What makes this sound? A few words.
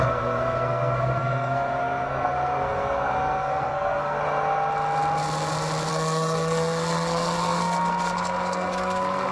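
race car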